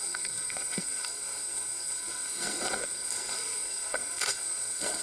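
A single shot from a Benelli Vinci 12-gauge semi-automatic shotgun, a sharp, very short report about four seconds in, over a faint steady high-pitched hum.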